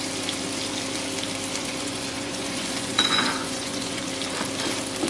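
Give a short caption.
Finely chopped onions sizzling in hot oil in a nonstick kadhai as they go in and are stirred with a spatula, a steady frying hiss over a faint steady hum.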